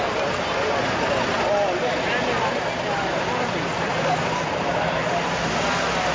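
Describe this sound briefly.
A crowd of spectators chattering close by, over the low, steady running of slow-moving military vehicle engines, including an old army jeep's, as they pass.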